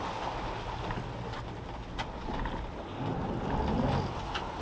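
Boat motor running with water washing against the hull and wind on the microphone, with a short rising tone about three seconds in.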